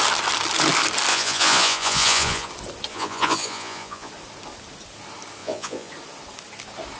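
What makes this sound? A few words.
plastic bag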